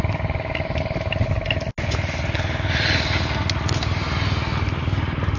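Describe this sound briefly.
A motor running steadily at a distance: a low drone.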